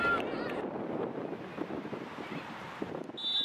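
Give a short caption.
Women footballers shouting and calling to each other on the pitch, over a rushing noise of wind on the microphone.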